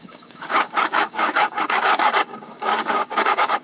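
Metal rasping in a quick series of short scraping strokes, in two runs with a brief pause between them.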